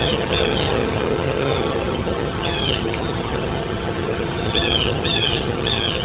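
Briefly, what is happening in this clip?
Honey bees buzzing steadily around an opened hive, a low even drone.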